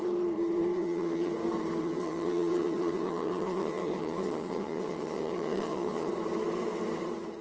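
A steady buzzing drone with a slightly wavering pitch, like an insect's buzz, that cuts off suddenly near the end.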